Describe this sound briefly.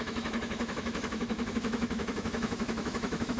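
A steam-hauled train passing close by, with a loud rattle of wheels and wagons on the rails.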